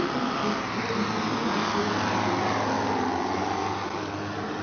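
Radio-controlled model aircraft flying past, its engine note falling in pitch as it goes by about halfway through, over a steady low hum.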